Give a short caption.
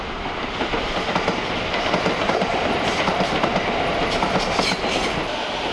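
Electric trains running past on the tracks below: a continuous rumble with the clickety-clack of wheels over rail joints.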